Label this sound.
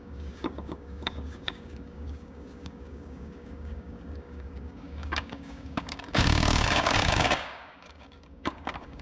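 power wrench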